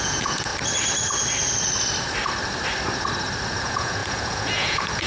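Insects trilling steadily with a high, even buzz, over short soft chirps repeating about every half second. Two sharp clicks come about half a second in, and the sound drops out for an instant near the end.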